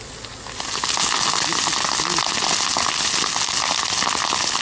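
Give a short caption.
Burning brush and forest vegetation crackling and popping in a wildfire.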